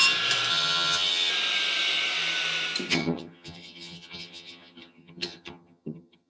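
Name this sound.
power saw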